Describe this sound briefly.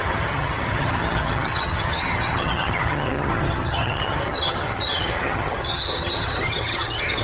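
House sparrows chirping on and off, short high chirps.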